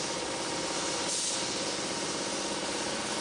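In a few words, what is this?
tufting machine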